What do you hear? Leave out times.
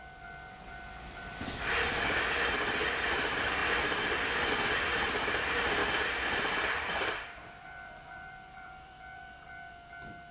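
A level-crossing warning bell rings steadily while a TRA TEMU2000 Puyuma Express tilting electric train passes at speed.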